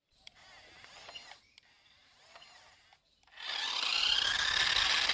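Small electric motor and gears of a toy remote-control car whining as it drives. There is a short burst near the start, then a longer, louder run from about halfway that stops suddenly just before the end.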